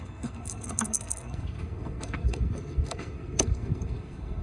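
Small plastic clicks and light rattles as an A/C relay is handled and pushed into a car's under-hood fuse and relay box, over a low steady rumble. One sharper click comes about three and a half seconds in.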